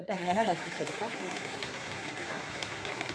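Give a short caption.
Beef masala sizzling in a pan as it dry-roasts down.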